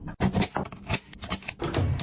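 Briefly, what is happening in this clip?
Small metal toy pots and pans clinking and scraping as wooden toy food pieces are tipped in and stirred with a wooden spatula and chopsticks.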